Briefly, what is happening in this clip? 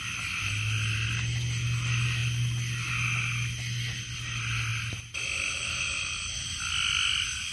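Summer-night frog chorus.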